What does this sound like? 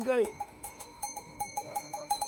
Soundscapes > Urban
bells's seller sohia market
A man is selling bells at Sophia open air market. Voices, men and women voices, different little bells.